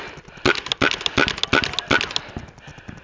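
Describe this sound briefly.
Pump paintball markers firing: sharp pops.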